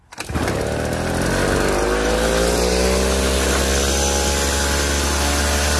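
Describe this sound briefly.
Two-stroke engine of a large hedge trimmer running and being revved.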